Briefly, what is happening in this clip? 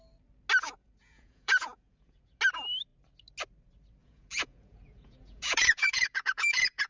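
Grey francolin calling.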